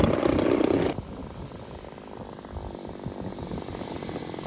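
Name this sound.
RC airplane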